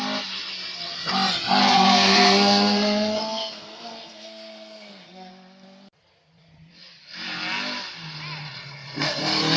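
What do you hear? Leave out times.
Rally cars passing at speed on a narrow lane, engines revving hard. Two loud passes, one after the other, with a brief silent break between them.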